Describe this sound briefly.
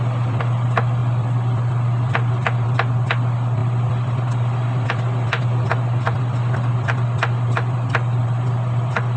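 Kitchen knife chopping bottle gourd on a wooden cutting board: many short, irregular knocks of the blade against the board. Under them runs a steady low hum, the loudest sound throughout.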